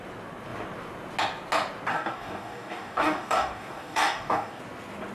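Metal spoon knocking against the side of a kadhai while mixing spiced potato filling: about eight sharp clanks with a short ring, in uneven groups.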